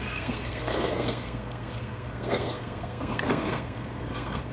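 A person slurping thick udon noodles from a spicy cheese udon-tteokbokki dish, about four short hissing sucks, the first, about a second in, the longest.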